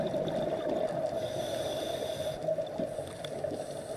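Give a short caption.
Scuba diver breathing through a regulator underwater.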